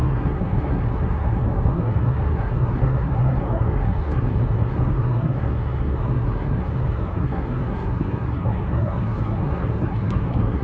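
Steady road and engine noise inside the cabin of an Opel Insignia A with the 2.0-litre A20DTH diesel, cruising at about 120 km/h on the motorway while its diesel particulate filter regenerates. A low, even rumble with tyre and wind hiss over it.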